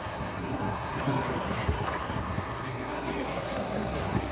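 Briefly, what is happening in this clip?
A Freightliner FLD120 semi passes with its diesel engine running.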